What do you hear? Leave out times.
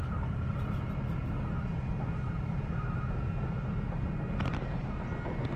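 Heavy truck engine running steadily at a low rumble.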